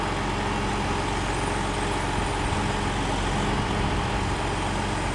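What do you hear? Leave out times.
Log truck's diesel engine running steadily, driving the hydraulics of its grapple log loader as a log is lifted off the load. A steady high tone rides over the engine hum throughout.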